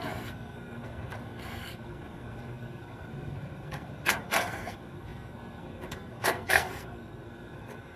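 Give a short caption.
Screws being backed out of an air-conditioning condenser's top panel with a driver, in about seven short bursts of tool and metal noise.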